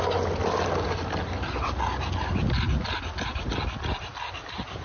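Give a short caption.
English bulldog panting rapidly and heavily, over the low rumble of skateboard wheels rolling on asphalt.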